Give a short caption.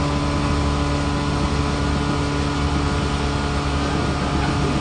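Onboard running noise inside the motor car of a JR 415 series 500-subseries electric train (MoHa 415-507): traction motor hum with a few steady whining tones over the rumble of wheels on rail, at a steady speed.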